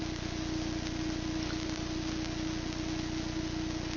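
A steady hiss with a constant low hum, unchanging throughout, and a few faint clicks.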